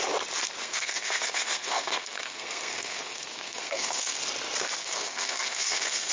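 Dry bark being scraped and stripped off a thin stick: a continuous run of short scratchy rasps and crackles.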